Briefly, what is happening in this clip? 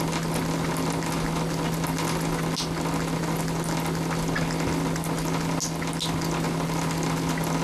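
A thin stream of water running from a bathtub faucet and splashing into the tub, with scattered drip-like clicks over a steady low hum.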